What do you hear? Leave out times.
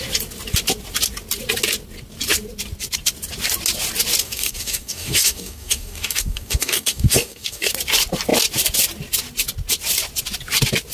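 Hands kneading and working soft, sticky semolina bread dough: a continuous run of quick, irregular sticky clicks and light pats.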